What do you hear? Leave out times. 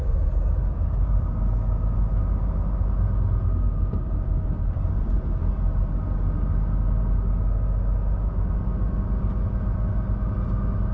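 Semi truck's diesel engine running at low speed, heard from inside the cab as the truck rolls slowly through a turn.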